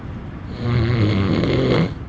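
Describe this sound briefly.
Scottish Blackface sheep bleating.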